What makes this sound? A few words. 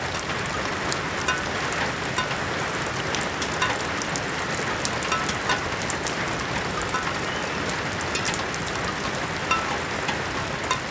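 crackling noise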